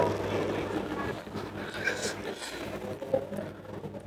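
A man's voice trailing off at the start, then faint handling sounds: light clicks and rustles of fresh herb leaves being folded by hand, over a steady low electrical hum.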